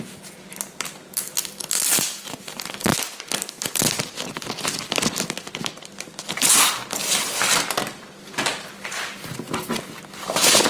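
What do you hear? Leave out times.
Clear plastic packaging sleeve crinkling and rustling as it is handled and opened.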